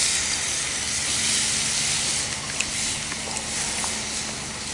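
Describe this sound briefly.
Pork ribs freshly basted with honey marinade, sizzling on a grill grate over hot charcoal: a steady hiss with a few faint clicks.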